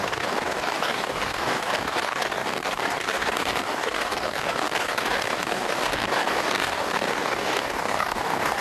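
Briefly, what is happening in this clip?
Go-kart running at speed around a track, heard from the driver's seat: a steady, unbroken engine drone mixed with wind noise on the microphone.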